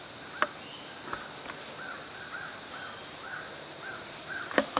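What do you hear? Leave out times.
Woodland ambience: a steady high insect drone, like crickets, under scattered bird chirps and runs of quick repeated chirps. Occasional sharp snaps and rustles stand out.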